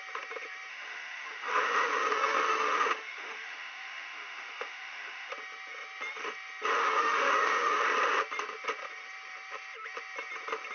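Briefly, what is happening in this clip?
Excavator heard from inside the cab: a steady running sound.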